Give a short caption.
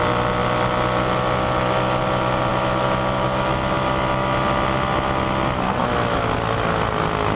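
Racing go-kart engine at full throttle under the driver's seat.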